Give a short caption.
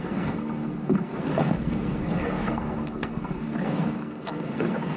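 Kayak paddle strokes.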